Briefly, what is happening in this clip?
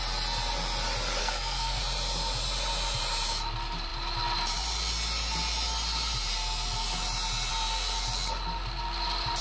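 DeWalt angle grinder running, its cut-off wheel grinding down a small brass part held against it, with a steady high whine over a rough rushing noise.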